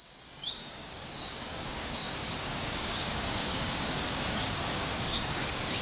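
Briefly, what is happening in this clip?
Outdoor nature ambience.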